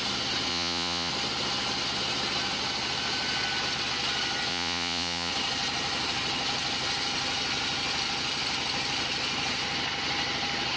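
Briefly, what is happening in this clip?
Large vertical band saw running steadily with its wheels and drive turning, while a log is fed through the blade and sawn lengthwise.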